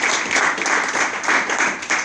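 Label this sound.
applause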